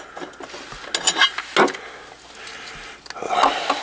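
Scattered light clicks and taps of a metal parking brake lever bracket being handled and held against the car's floor pan, with a sharper knock about two seconds in and a few quick clicks near the end.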